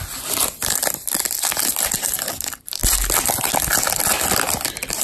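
Metallic foil trading-card pack crinkling and tearing as it is ripped open by hand, with a dull thump about halfway through.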